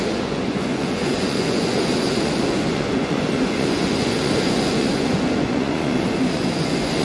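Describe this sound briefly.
Regional double-deck train pulling out of the station, pushed by an electric locomotive at its rear.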